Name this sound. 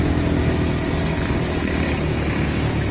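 ATV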